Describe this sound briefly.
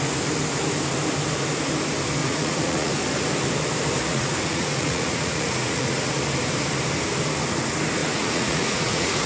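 Water-damage restoration equipment, including a portable air scrubber, running with a steady rushing blower noise, with a faint high whine over it.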